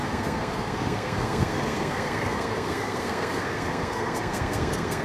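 Steady rushing outdoor noise of a beach, with no distinct foreground sound.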